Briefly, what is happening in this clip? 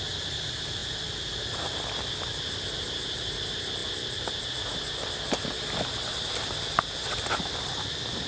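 Steady shrill chorus of insects, an unbroken high drone that does not change.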